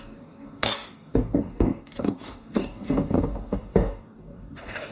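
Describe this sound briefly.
Cocktail being mixed by hand: liquor poured from glass bottles into a steel jigger and mixing tin, with scattered clinks and knocks of glass and metal.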